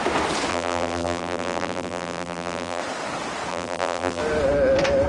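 Water rushing along a flume ride's trough around the riders' boat. About four seconds in, a steady, slightly wavering mechanical whine starts as the boat reaches the conveyor lift hill.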